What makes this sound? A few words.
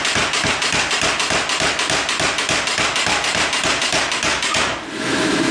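power hammer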